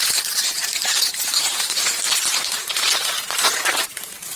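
Grass blades and dry leaves rustling and crackling against the camera's microphone as it is pushed in close at ground level, easing off near the end.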